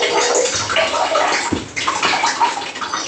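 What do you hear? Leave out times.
Rope-pulled wooden churning stick whirling in a steel pot of liquid, sloshing and splashing in uneven back-and-forth strokes.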